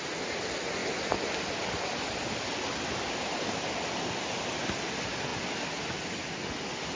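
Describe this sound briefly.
Steady rushing of a mountain creek, an even wash of water noise with a few faint short ticks scattered through it.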